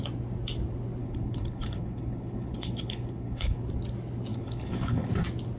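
Plastic candy-bar wrapper being torn open and handled, giving faint, irregular crinkles and crackles.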